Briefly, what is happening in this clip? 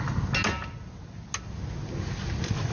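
Metal clamps and levers of a manual butt-fusion machine clicking and clanking while two heated HDPE pipe ends are pressed together to form the fusion bead.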